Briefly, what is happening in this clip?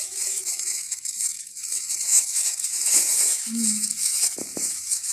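Thin clear plastic disposable gloves rustling and crinkling as they are pulled on and worked over the hands.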